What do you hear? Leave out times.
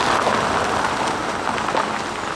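A vehicle passing.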